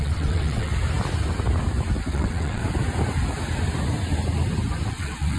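Wind buffeting the microphone, a steady low rumble over the wash of breaking surf.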